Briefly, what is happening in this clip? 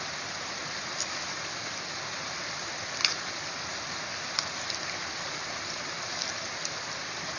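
Steady rush of a small forest stream.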